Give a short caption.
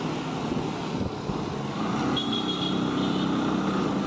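Motorbike engine running under way in traffic, with road and wind noise.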